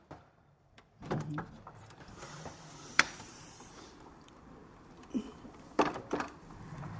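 Wooden window shutters and a casement window being opened and pushed back: scattered clicks, knocks and clacks of the latch and shutters, with one sharp click about two and a half seconds in.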